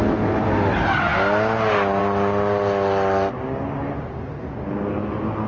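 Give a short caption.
Ford Focus RS driven hard and drifted: the engine revs rise and fall again and again while the tyres squeal. The sound jumps abruptly several times between passes.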